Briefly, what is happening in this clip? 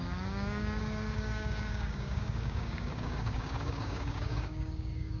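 Electric motor and propeller of a foam RC model airplane spinning up for takeoff.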